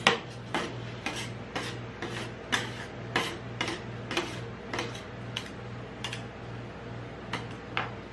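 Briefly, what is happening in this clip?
Two metal spatulas chopping chocolate into ice cream base on a steel cold plate.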